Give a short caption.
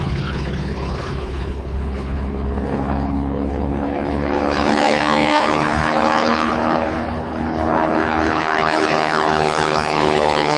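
Aerobatic biplane's piston engine and propeller droning through stunt manoeuvres. The engine note rises and falls in pitch and swells and fades several times as the plane loops and passes.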